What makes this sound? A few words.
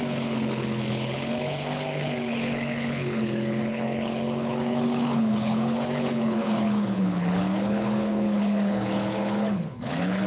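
truck engine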